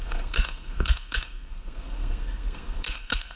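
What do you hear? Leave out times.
Paintball marker firing: about seven sharp, loud shots in three short bursts of two or three.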